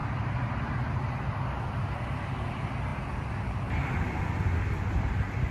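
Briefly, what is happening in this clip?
Steady low outdoor rumble with no distinct events, the kind of noise a phone microphone picks up outdoors near roads and parking lots.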